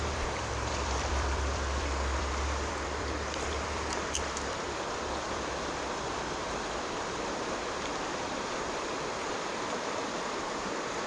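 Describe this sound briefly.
Steady rushing of a river's current.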